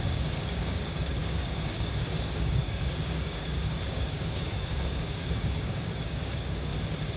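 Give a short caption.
Inside a car driving through heavy rain: steady low road and engine rumble under a constant hiss of rain and tyre spray.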